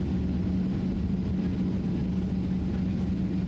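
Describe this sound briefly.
Steady drone of a Boeing 737 heard from inside the passenger cabin: engine and airflow noise with a constant low hum that does not rise or fall.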